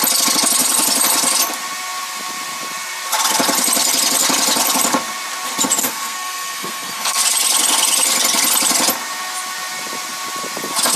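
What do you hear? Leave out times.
Fine-tooth fret saw cutting fret slots across a karri guitar fingerboard in a mitre jig.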